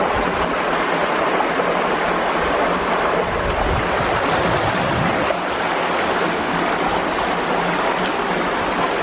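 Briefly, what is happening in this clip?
Fast-flowing creek rushing through a walled channel: a steady, loud wash of water noise.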